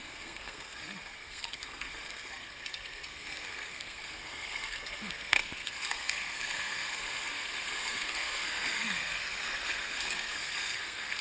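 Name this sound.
river water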